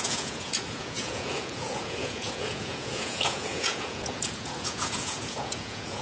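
Freezer frost being chewed and bitten close to the microphone: irregular crisp crunches, loudest about half a second in and twice around three seconds in, half a second apart.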